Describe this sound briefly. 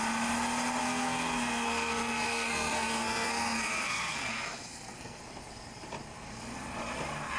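Pickup truck engine revving up in the deep snow.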